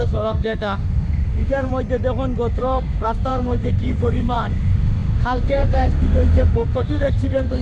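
A man speaking, over a steady low rumble of road traffic.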